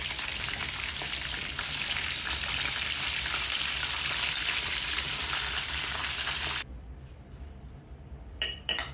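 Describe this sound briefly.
Pieces of chicken sizzling steadily in hot oil in a metal wok.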